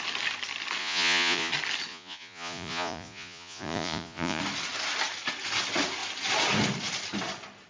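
Plastic grocery bags and packaging rustling and crinkling as groceries are unpacked and put away, with small knocks of items being handled and set down.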